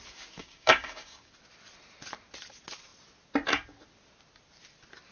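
Tarot cards being handled and laid down on a table: short crisp papery snaps and slides of card stock, one right at the start, the loudest about half a second in, another about three and a half seconds in, with faint rustles between.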